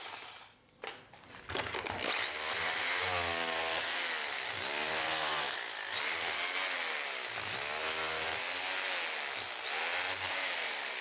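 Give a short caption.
Corded rotary hammer switched to chisel (hammer-only) mode, its masonry bit pounding into the shell of a bowling ball.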